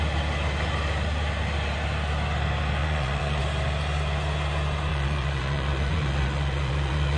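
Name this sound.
diesel engine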